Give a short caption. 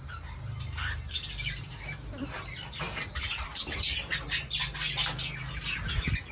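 Aviary birds, lovebirds among them, chirping and squawking.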